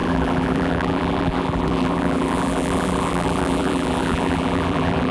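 Steady drone of running refrigeration plant machinery: a constant low hum with several steady tones. A faint high hiss swells for a couple of seconds in the middle.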